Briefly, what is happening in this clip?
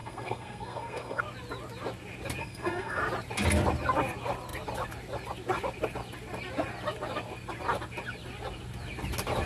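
A small flock of young chickens clucking while they feed.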